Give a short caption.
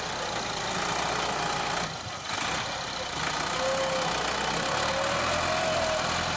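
Massey Ferguson tractor's diesel engine running under load as its front loader digs and lifts a bucket of manure, with a whine that rises and falls as the engine speeds up and slows.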